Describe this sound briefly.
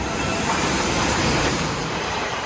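Freight train, a red electric locomotive and container wagons, passing at speed on the track beside the platform.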